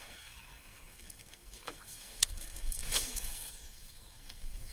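Fishing reel in use while casting and retrieving: a whirring that falls quickly in pitch about two and a half seconds in as line spins off the spool, with scattered sharp clicks and ticks of the reel. A steady low rumble runs underneath.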